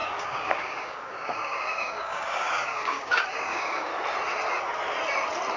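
A caged flock of young laying hens clucking and chattering steadily, with a few sharp clicks among it.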